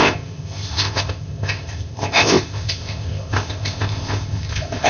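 A plastic tricycle seat being worked by hand onto its mounting screws: a few short plastic knocks and rustles, the loudest just after the start and another about two and a half seconds in, over a steady low hum.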